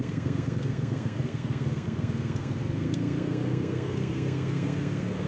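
Street traffic: motorcycle and car engines running on the road beside the stall, a steady low hum. One engine's tone grows more distinct partway through.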